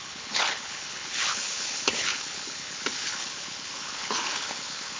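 Chicken pieces sizzling as they are stir-fried in a large metal wok, with a metal spatula scraping and knocking against the pan about once a second.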